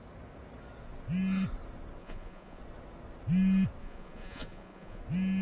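A mobile phone vibrating on a hard surface: three short buzzes about two seconds apart, each starting with a quick rise in pitch and carrying a faint rattle.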